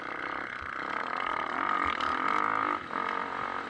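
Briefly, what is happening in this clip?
Motocross bike engine heard from on board, revving up and falling back over and over as the rider works the throttle around the dirt track.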